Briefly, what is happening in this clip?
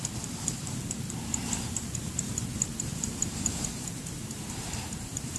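Antique verge fusee pocket watch ticking faintly and evenly as it runs.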